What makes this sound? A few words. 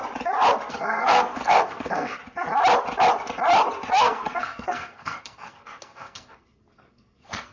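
dog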